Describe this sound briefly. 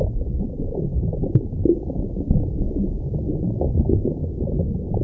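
Underwater ambience picked up by a camera beneath the sea: a steady, muffled low rumble with faint crackling and no high sounds at all.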